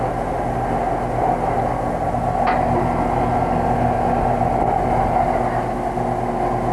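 Steady electrical hum and whir from a heat pump outdoor unit, with cloth rubbing on its sheet-metal top and two sharp clicks, about two and a half and six and a half seconds in.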